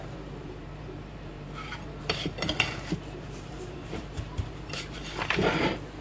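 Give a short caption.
Hands pressing and turning raw chicken pieces in breadcrumb coating on a ceramic plate: irregular clicks and taps against the plate with short rustles of crumbs, over a steady low hum.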